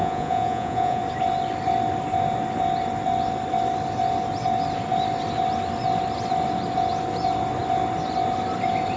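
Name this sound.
level crossing bell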